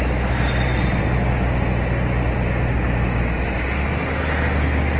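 Scania R440's DC13 inline-six diesel pulling hard at low revs up a steep climb under a heavy load, heard from inside the cab. Nearly four seconds in the sound dips briefly and the engine note changes as the Opticruise automated gearbox downshifts from eleventh to tenth.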